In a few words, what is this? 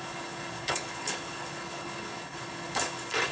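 end plate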